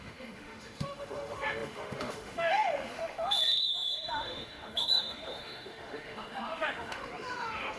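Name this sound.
whistle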